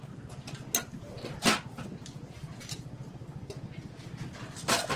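Deep-fried squid being tossed in a stainless-steel seasoning bowl: a few sharp knocks and clinks of the bowl, a couple spaced through the middle and a cluster near the end, over a steady low hum.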